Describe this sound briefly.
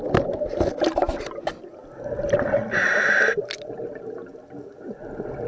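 Scuba diver's own breathing through the regulator of a full face mask underwater.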